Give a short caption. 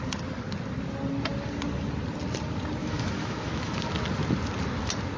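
Wind rumbling on the phone's microphone and a road bike's tyres rolling over packed dirt and grit.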